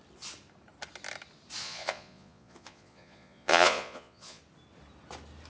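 Soft rustles and small clicks, then a sharp plastic clack about three and a half seconds in as a wall-mounted door-intercom handset is hung back on its cradle.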